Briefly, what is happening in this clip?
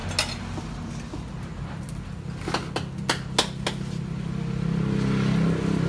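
Metal spatula clinking and scraping against aluminium bánh xèo pans while batter sizzles in hot lard; the clinks are scattered.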